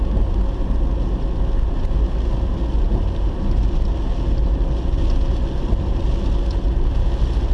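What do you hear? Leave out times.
A car driving on a wet road, heard from inside the cabin: a steady, deep rumble of engine and tyre noise with no change in pace.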